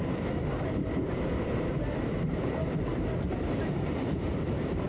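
New York City subway train running at speed through a tunnel, heard from inside the car: a loud, steady rumble of wheels on rail.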